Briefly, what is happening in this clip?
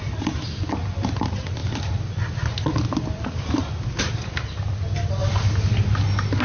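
Scattered light plastic clicks and taps as a lid is pressed onto a capsule blender's plastic bowl and the motor unit is set on top, over a steady low hum.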